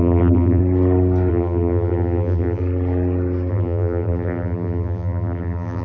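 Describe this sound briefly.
Single-engine propeller airplane droning overhead with a steady, even engine-and-propeller tone. It fades gradually as the plane flies away.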